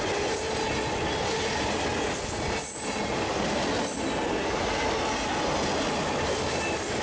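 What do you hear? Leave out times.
Union Pacific mixed freight train of covered hoppers and tank cars rolling past at speed, its wheels clattering over the rail joints with a steady squeal.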